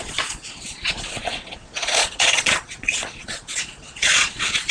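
Scissors cutting construction paper: a run of irregular crisp snips mixed with paper rustling as the sheet is handled.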